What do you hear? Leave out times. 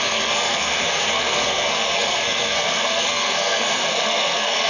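Waterfall cascading over tiered pools: a steady, even rush of falling water.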